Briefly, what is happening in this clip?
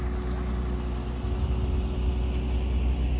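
Cable ferry's engine running: a steady low rumble with a steady hum above it, and irregular low buffeting over it.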